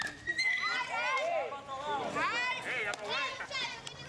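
A crowd of children's voices calling and chattering, high-pitched and overlapping, with two brief sharp smacks, one right at the start and one about three seconds in.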